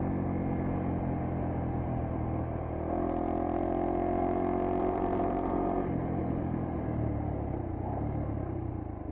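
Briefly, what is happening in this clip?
1998 Honda XR250R's air-cooled single-cylinder four-stroke engine running under way, its pitch rising in several pulls under throttle and dropping back in between.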